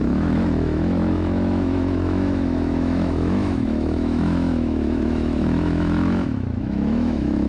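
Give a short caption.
Yamaha Raptor 700R SE quad's single-cylinder four-stroke engine, breathing through a Yoshimura RS-4 exhaust, running continuously under changing throttle while being ridden, its pitch rising and falling.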